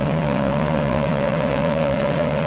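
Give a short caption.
Fuel tanker truck's engine running steadily as it drives through flood water, over a constant rushing noise.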